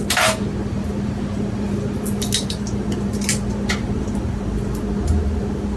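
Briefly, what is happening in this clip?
Small clicks and crackles of raw shrimp shells being pulled off by hand, over a steady low hum.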